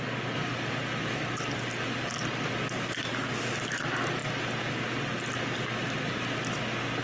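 Mouth sounds of chewing and swallowing soft carrot cake with cream cheese frosting: scattered faint wet clicks and smacks, a sharper one about two and a half seconds in, over a steady low hiss.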